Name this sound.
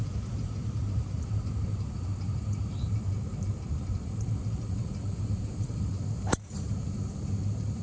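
golf club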